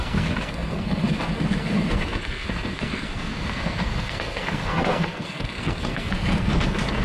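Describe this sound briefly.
Mountain bike rolling down a rocky singletrack: tyres crunching over stones and dirt, with frequent short knocks and rattles from the bike over rough ground, over steady wind noise on the microphone.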